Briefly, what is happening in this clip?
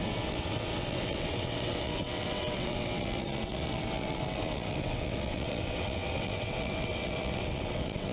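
A 1982 Honda CB400N Superdream's air-cooled parallel-twin engine running on the road, heard from the front fork with wind rushing past.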